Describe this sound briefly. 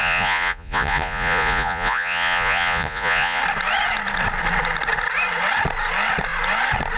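Traxxas Slash 4x4 electric RC truck driving hard, heard from a camera mounted on it: the motor and geartrain whine rises and falls with the throttle over a steady clatter of knocks from the chassis on bumps and landings.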